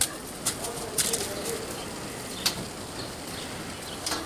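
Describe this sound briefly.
A Dogo Argentino's paws and claws on a metal-framed mesh garden swing: scattered light clicks and knocks.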